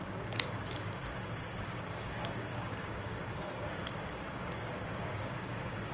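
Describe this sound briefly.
A few small, sharp clicks and taps of hand tools on a Samsung Galaxy S8+ during a charging port replacement.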